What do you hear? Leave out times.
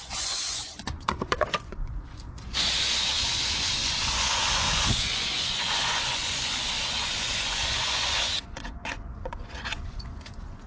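A power ratchet runs in short bursts on the bolts of an OMC Cobra sterndrive, ending in a fast run of clicks.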